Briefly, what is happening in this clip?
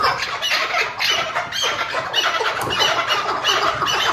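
Several caged chukar partridges giving their soft, rapid chattering call (hıngırma), a dense run of quick notes.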